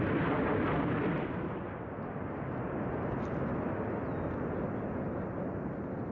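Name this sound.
jet engine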